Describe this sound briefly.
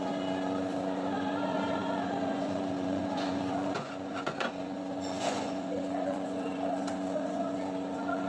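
Steady mechanical hum of kitchen equipment, with a few short knocks of a knife against a wooden chopping block while chicken breast is sliced.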